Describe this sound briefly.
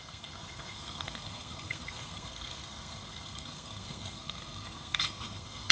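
Metal kitchen utensils clinking and scraping in short clusters, a fork against a metal bowl and pots, over a steady hiss of food cooking in a pot on the stove.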